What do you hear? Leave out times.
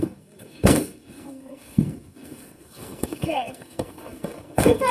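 A child's voice, talking and exclaiming off and on, too indistinct to make out words.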